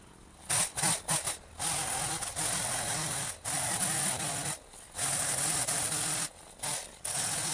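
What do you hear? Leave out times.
Saw cutting dead birch trunk and branches: repeated short bursts of cutting noise with brief pauses between them, run fast as the work is sped up.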